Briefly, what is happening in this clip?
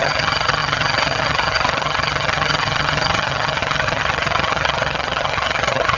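Truck-mounted well-drilling rig's engine running steadily while HDPE geothermal loop pipe is fed into the borehole.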